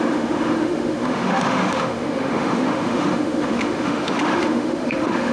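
Small electric motor of a rotating display turntable running with a steady hum, with a few faint ticks.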